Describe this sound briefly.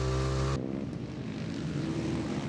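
Supermoto racing motorcycles at speed, their engines revving up and down through gear changes and braking, several bikes overlapping.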